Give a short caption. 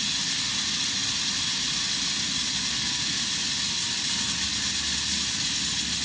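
Airbus A319's jet engines idling steadily with the aircraft at a standstill: a constant high whine over a rushing, rumbling noise.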